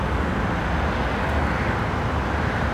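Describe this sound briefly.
Steady road traffic noise, swelling and fading gently as vehicles pass.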